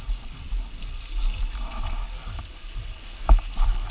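Wind rumble on a helmet camera and the rattle of a downhill mountain bike rolling over a gravel path, with a sharp knock about three and a half seconds in and another just before the end.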